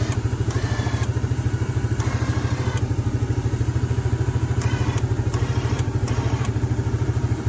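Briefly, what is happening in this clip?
Yamaha Grizzly 700 ATV's single-cylinder four-stroke engine idling steadily.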